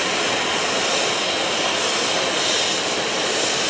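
Steady, loud rushing noise, an even hiss across the whole range with a faint low hum under it, unchanging in level.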